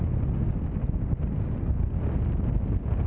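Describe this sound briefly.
Wind rushing over the microphone of a harness-mounted camera in paraglider flight: a loud, steady, deep buffeting with no engine note.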